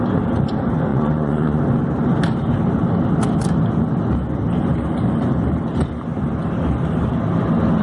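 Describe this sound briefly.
Steady road and engine noise heard inside a moving car's cabin.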